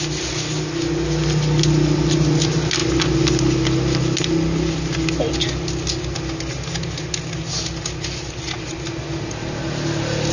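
Lined paper rustling and crackling with small sharp clicks as a paper plane is folded and creased by hand, over a steady low hum.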